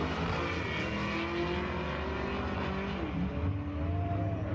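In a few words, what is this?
race car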